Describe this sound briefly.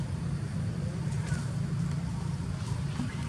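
A steady low engine-like hum runs under the window, with a few faint short falling chirps and a sharp click or two over it.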